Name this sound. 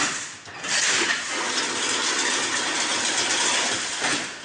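wire mesh machine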